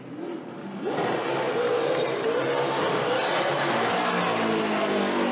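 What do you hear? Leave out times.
Chevrolet Camaro ZL1 NASCAR Cup race car's V8 engine running as the car drives along the street.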